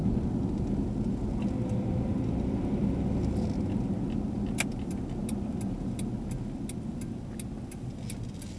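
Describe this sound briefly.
Car cabin noise while driving.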